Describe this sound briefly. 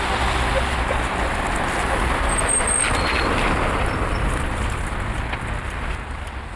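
Steady wind rushing over the microphone together with road and traffic noise while moving along a street. It carries on unbroken throughout, strongest in the low rumble.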